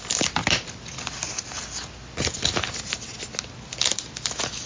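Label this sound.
card pack wrapper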